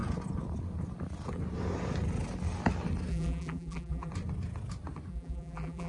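Domestic cat purring faintly, a low rapid pulsing, with a few light clicks and one sharper tick about three seconds in.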